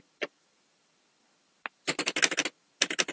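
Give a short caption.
Computer keyboard keys being pressed: a few single taps.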